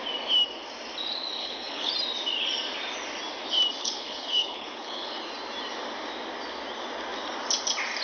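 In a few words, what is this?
bird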